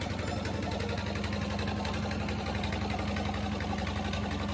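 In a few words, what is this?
oil expeller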